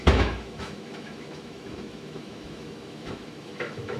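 A single sharp knock with a low thud about a third of a second in, as of something set down hard at the stove, followed by quiet kitchen noise with a few light clicks.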